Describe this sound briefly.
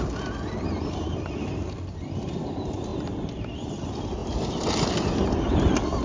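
Electric RC monster truck driving over wood-chip mulch.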